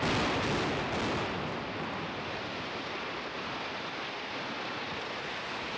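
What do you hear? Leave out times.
Building implosion.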